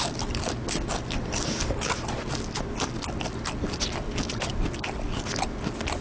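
Close-miked chewing of a crunchy piece of fried chicken: a quick, irregular string of small crunches and wet mouth clicks.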